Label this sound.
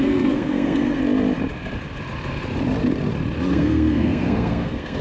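dirt bike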